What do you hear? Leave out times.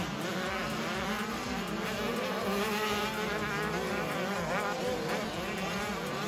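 85cc two-stroke motocross bike engines revving up and down continually, several engine notes overlapping and rising and falling through gear changes and throttle.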